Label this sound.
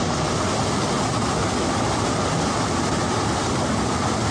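waterfall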